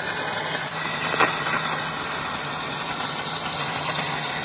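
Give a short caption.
CNC plasma cutter cutting 3 mm mild steel: a steady loud hiss from the arc, with a few sharp cracks and pops.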